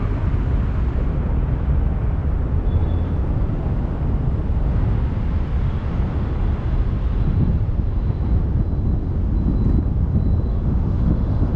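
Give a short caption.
Wind rumbling on the microphone and road noise from a moving vehicle in city traffic.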